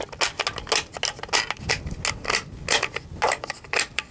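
Cartridges pressed one by one into a rifle magazine: a quick, irregular series of sharp metallic clicks, about three or four a second, as the empty magazine is topped off.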